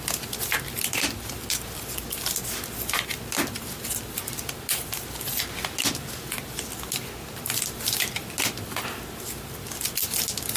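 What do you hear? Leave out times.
Trading cards and clear rigid plastic card holders (top loaders) handled on a table: irregular sharp plastic clicks and taps as cards are slid in and set down, with light rustling between them.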